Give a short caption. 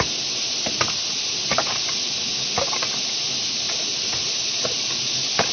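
Steady high-pitched insect drone, like cicadas.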